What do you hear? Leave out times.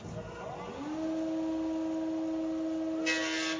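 Powermatic thickness planer switched on.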